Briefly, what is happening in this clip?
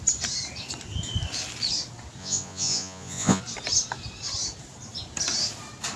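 Small birds chirping in the background.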